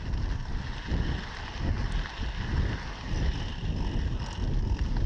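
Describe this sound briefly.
Wind buffeting the camera microphone and a mountain bike's tyres rolling and rattling over a dirt singletrack at speed, in uneven low surges.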